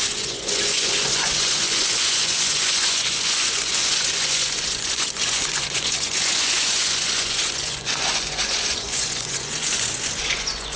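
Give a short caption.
Thin plastic gloves and a plastic bag crinkling and rustling as hands squeeze and rub a boiled egg inside to spread the dye, with a few short pauses.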